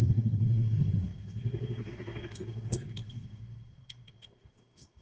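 Small metal parts clinking a few times, with one sharp clink a little after two and a half seconds in, over a low, rapidly pulsing mechanical hum that fades away over about four seconds.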